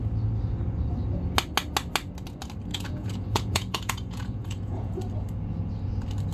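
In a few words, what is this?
plastic packaging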